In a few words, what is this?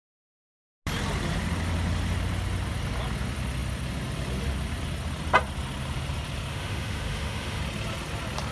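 car engine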